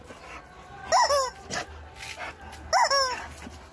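Pit bull whining: two short, high-pitched cries about two seconds apart, each falling in pitch.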